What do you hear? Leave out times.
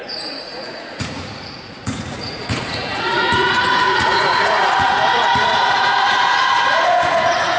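Basketball bouncing on a sports-hall floor during play, with shoes squeaking in short high chirps and players' voices calling out.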